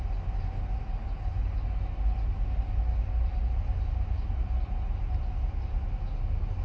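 Steady low rumble with a constant mid-pitched hum from a large container ship's machinery as the 366 m, 13,092 TEU vessel moves slowly past close by.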